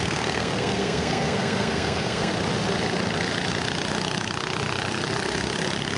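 Several go-karts' small engines running together as the karts lap the track, a steady dense drone.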